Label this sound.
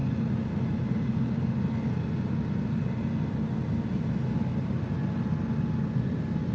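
fire truck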